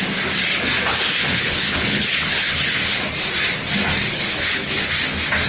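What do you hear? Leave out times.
Whiteboard eraser rubbing back and forth across a whiteboard, a long run of quick, even scrubbing strokes as the board is wiped clean.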